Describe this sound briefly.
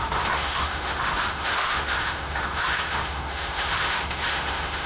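Irregular rustling and light handling noises, a few sharper strokes among them, as objects are handled at a kitchen stove, over a steady low hum.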